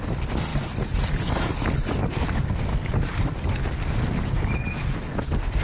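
Wind noise on an action camera's microphone at speed on a downhill mountain bike, over the tyres on dirt and frequent knocks and rattles from the bike over bumps. A brief high squeak about five seconds in.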